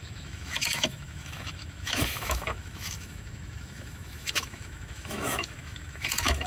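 Scattered mechanical clicks and knocks, with a louder thump about six seconds in, from the kick-start lever of a 2010 Yamaha YZ450F being worked by foot to find top dead center before a kick; the engine is not running.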